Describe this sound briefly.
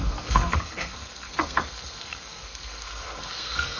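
Metal spoon scooping food from a glass bowl.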